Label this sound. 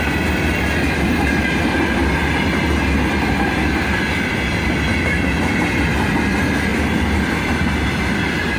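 freight train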